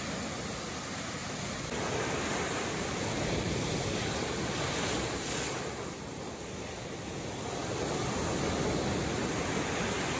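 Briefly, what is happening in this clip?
Ocean surf breaking on a sandy, rocky beach.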